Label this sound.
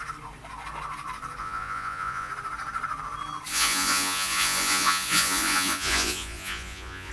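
water tap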